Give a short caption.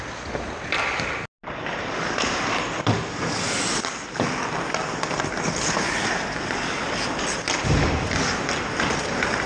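Ice hockey play on a rink: skate blades scraping and carving the ice, with sharp clicks and knocks of sticks and pucks.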